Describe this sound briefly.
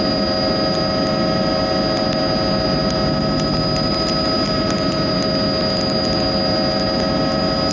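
Steady aircraft engine noise heard from on board: a constant drone with several unchanging whine tones above it and scattered faint crackles.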